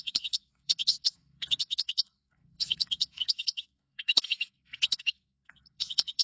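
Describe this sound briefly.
European goldfinch twittering in rapid bursts of high chirps, short phrases repeating with brief gaps.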